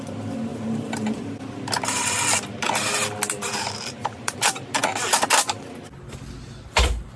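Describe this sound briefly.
Scattered small plastic clicks and rattles as gloved hands fit the air filter cover onto the mower's Kohler engine.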